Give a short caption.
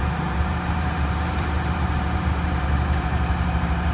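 Mobile crane's diesel engine running steadily under the lift, a low, even drone.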